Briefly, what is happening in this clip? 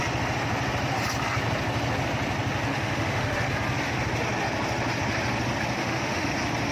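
Heavy diesel engine idling steadily, a low even rumble.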